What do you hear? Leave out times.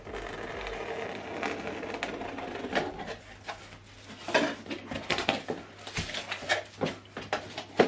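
Cardboard shipping box being opened.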